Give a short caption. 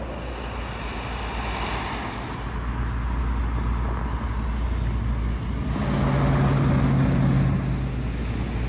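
Road traffic passing on a multi-lane road.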